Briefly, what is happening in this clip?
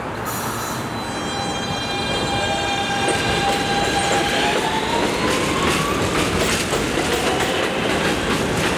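R160B subway train with Siemens propulsion pulling out.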